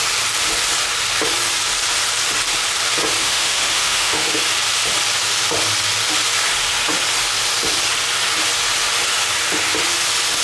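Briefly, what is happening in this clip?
Chicken pieces with onion, tomato and spices sizzling in oil in a pan.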